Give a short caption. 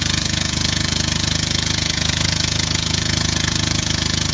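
Towing motorboat's engine running steadily at speed, with a constant rush of hiss from water and wind.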